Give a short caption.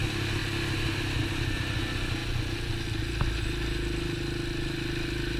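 X19 super pocket bike's small engine running while riding.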